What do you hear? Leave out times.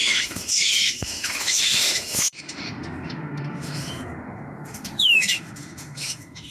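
Budgerigars chattering and chirping.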